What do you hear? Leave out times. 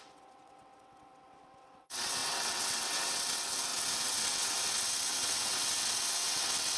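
MIG welder arc crackling as steel weld bungs are welded solid onto a tie rod tube.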